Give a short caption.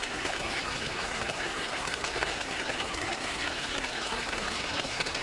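Fountain water splashing and pouring steadily into its basin.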